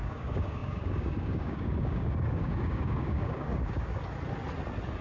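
Wind buffeting the microphone along with road and vehicle noise while moving along a street, a dense steady rumble.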